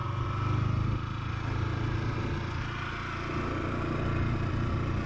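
A Yamaha R15 V4's 155 cc single-cylinder engine running as the motorcycle is ridden. Its pitch climbs gently in the first second and again near the end as the revs rise.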